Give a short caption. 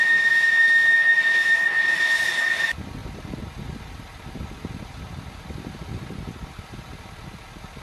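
F-16 jet engine whining steadily as the jet taxis, the high whine growing louder as it nears.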